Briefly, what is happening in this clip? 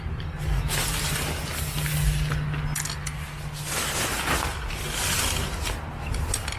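Nylon tent fabric rustling in surges as it is pulled and folded over pavement, with scattered light clicks and clinks.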